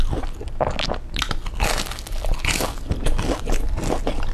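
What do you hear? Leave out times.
Close-miked biting and chewing of crisp, crumb-coated layered pastry buns: many short crackly crunches scattered throughout.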